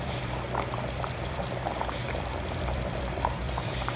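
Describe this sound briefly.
Thick tomato-based pork stew (menudo) bubbling in an open pot, with many small wet pops over a steady low hum.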